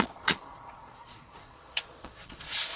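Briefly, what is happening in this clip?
Sharp plastic clicks and taps from a laptop's clip-fastened plastic top case being prised at and handled.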